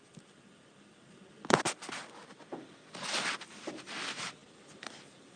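Handling noise from a phone that is recording while it is moved: a sharp knock about one and a half seconds in, then two rustling, scraping swishes and a few small clicks.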